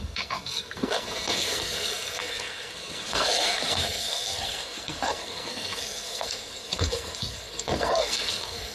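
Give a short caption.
A metal spatula stirring mutton chops in thick masala gravy in a metal pot, with irregular scrapes and clinks against the pot over a sizzle as the gravy fries.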